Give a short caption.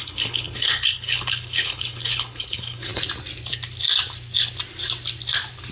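A small dog chewing a baby carrot: irregular sharp crunches, a few loud ones scattered through, with quieter chewing in between.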